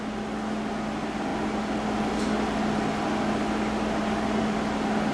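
Steady hiss with a constant low electrical hum and no distinct events: room tone in a quiet room, rising slightly in level.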